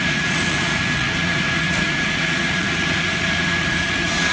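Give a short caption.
Double-blade log table saw running, its circular blades cutting through a large log on the sliding carriage, with a steady high whine.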